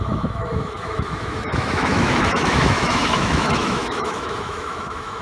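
Train passing on the line. The rushing rail and wheel noise swells about two seconds in, then slowly fades, under a steady high whine.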